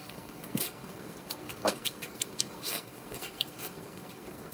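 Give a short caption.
Mealtime eating sounds: scattered light clicks and taps of chopsticks and tableware, with some chewing, over a faint steady low hum.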